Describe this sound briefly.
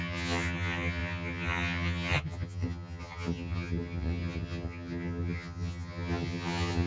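Wind buffeting the microphone over water rushing and splashing along the hull of a two-person Pacer sailing dinghy under way.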